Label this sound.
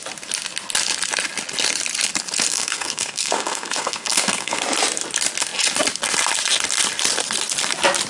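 foil wrapper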